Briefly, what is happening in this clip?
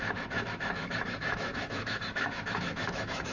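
A few clicks and knocks as sharpening stones are handled on a Wicked Edge guided knife sharpener.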